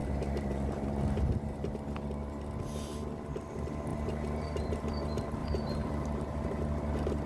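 Battery-powered vehicle running steadily along a rough paved path: an even electric motor hum made of several steady tones, with small knocks and rattles from the uneven surface and a short hiss about two and a half seconds in.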